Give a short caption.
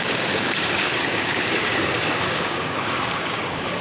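Water rushing steadily, as of a mountain stream or falls.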